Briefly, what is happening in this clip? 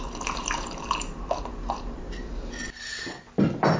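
Hot tea sipped from a mug, faint slurps over a low steady hum.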